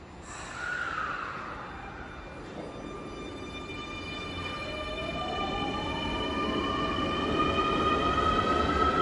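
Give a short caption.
A Keio subway train pulling out of an underground station platform: its traction motors whine in a set of tones that climb steadily in pitch as it gathers speed, over the rumble of its wheels on the rails.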